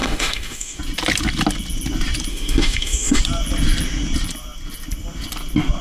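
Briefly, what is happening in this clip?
Chicken stew being poured from a large aluminium cooking pot into a metal hot pot.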